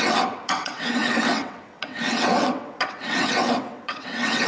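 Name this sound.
file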